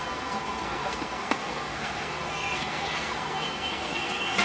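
Steady busy street-stall background noise with faint voices, a sharp click about one and a half seconds in, and a louder clatter near the end.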